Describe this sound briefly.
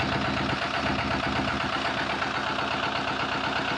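Lister Autotruck LD2 two-cylinder engine running steadily at idle on its first run, a continuous even beat of firing strokes. The owner thinks the throttle and its cable still need adjusting.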